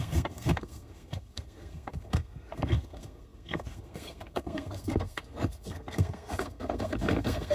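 Cabin air filter being slid out of its plastic housing under the dash of a BMW F10 535i by hand, its frame scraping and rubbing against the housing with a run of irregular clicks and scrapes.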